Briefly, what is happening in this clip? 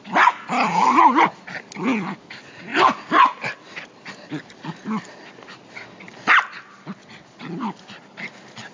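Silky Terrier barking.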